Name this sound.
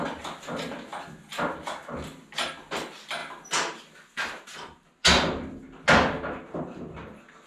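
knocking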